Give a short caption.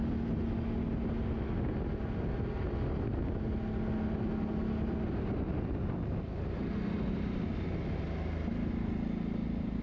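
ATV engine running at a steady speed while riding, with wind noise on the microphone.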